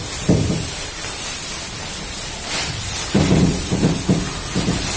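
A whiteboard duster wiping across a whiteboard: one rubbing stroke about half a second in, then a run of four quick strokes in the second half.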